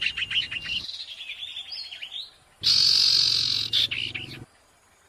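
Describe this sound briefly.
Several birds of the kind called 'sirtu' in Indonesia calling together.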